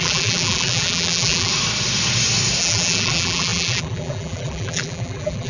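Kitchen sink tap running, water splashing into the basin, then turned off about three and a half seconds in. A faint click follows.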